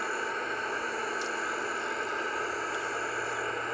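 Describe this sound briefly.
Ham radio transceiver's speaker giving steady receiver hiss: open band noise on 6 meters with nobody answering the call.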